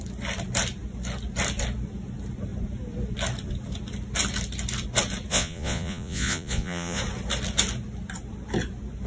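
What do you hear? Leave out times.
Irregular crinkling and scraping of paper towel and the plastic sheet under it as hands press the towel down and a paintbrush works glue over it, in short rustles that come in clusters.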